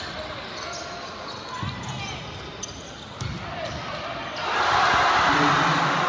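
Basketball play on an indoor court: the ball bouncing and sneakers squeaking, with players' voices. About halfway through, spectators break into loud cheering as a player scores at the basket, and the cheer fades toward the end.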